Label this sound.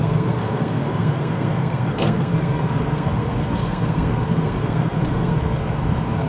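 machine hum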